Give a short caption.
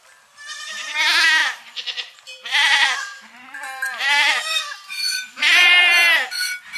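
A flock of goats and sheep bleating, one wavering call after another, with the bell on a goat's neck clanking now and then.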